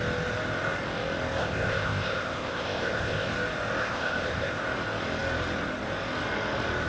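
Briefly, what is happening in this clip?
Hypervolt percussive massage gun running on a patient's back muscles.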